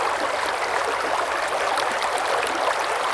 中路坑溪, 埔里鎮桃米里 - Stream
Stream
Zoom H2n MS+XY